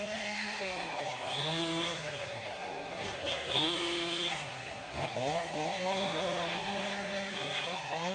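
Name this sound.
chainsaw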